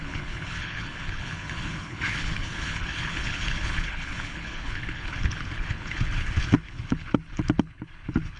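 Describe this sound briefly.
Wind rushing over a helmet-mounted camera as a mountain bike descends a dirt trail, with the tyres rolling over the packed dirt.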